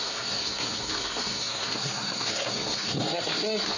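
Sea water sloshing and lapping with a few faint small splashes. A faint voice comes in briefly about three seconds in.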